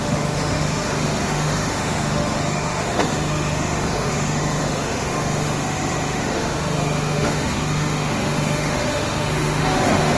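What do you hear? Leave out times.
Heavy construction machinery working, in three short scenes. First a mobile rock crusher fed by a tracked excavator runs.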